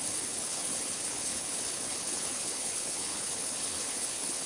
Williams Press, Maidenhead, Windsor and Maidenhead, UK - The sound of my book covers being printed
This is a longer recording of the Heidelberg Speedmaster printing 2,000 covers for my book, The KNITSONIK Stranded Colourwork Sourcebook.
October 2014